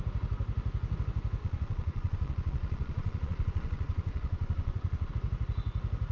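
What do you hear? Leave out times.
Motorcycle engine idling, a steady, rapid, even low pulsing.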